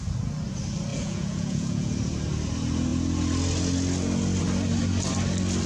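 A motor vehicle's engine running, a steady low hum that grows louder about two and a half seconds in, with a few brief clicks near the end.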